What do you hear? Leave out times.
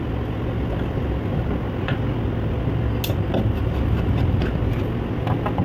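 Irregular small clicks and knocks of a screwdriver and hands fitting a small power-supply board into a metal mixer chassis, over a faint low hum.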